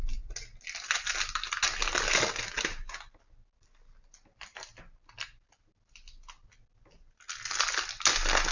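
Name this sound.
card pack wrapper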